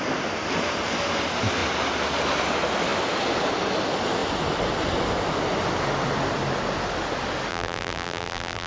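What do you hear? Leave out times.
Small bay waves washing onto the shore.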